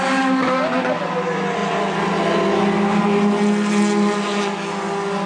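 Several four-cylinder stock car engines racing in a pack at high revs, their pitches rising and dipping as the drivers lift and get back on the throttle. The sound gets louder through the middle as the cars pass close by.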